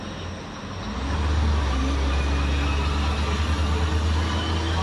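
City bus engine and road noise heard from inside the cabin while the bus is driving, with a low engine drone that grows louder about a second in and then holds steady.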